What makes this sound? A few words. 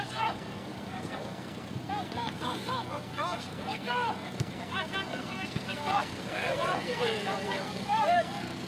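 shouting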